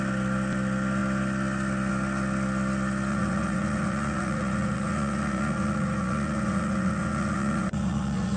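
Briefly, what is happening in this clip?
An engine running at a steady, unchanging speed with a constant drone.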